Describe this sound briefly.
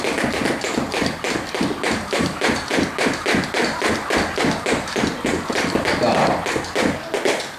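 Two speed jump ropes turned fast in alternate-step speed skipping.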